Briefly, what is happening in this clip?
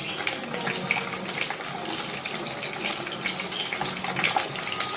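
Butterflied milkfish (dinaing na bangus) sizzling in hot oil in a non-stick frying pan: a steady spitting, crackling hiss that grows a little louder.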